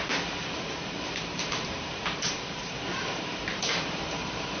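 A handful of short, sharp knocks and clicks, a pair near the start and more spread through the rest, over a steady low room hum.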